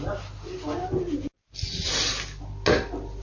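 Kitchen handling noises: a short rushing hiss, then a single sharp knock about two and a half seconds in, like something struck against dishware. Faint low talk sits beneath it.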